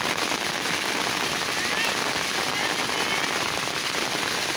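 Heavy rain falling steadily onto a flooded street, a dense, even hiss of drops on the water.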